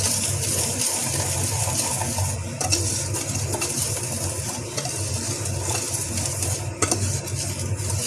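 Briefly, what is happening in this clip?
Wire balloon whisk scraping and clinking round a stainless steel mixing bowl as flour is whisked into the batter.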